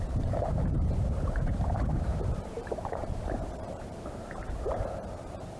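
Low rumbling wind and handling noise on the microphone, loudest in the first two and a half seconds, with a few faint short chirps scattered through.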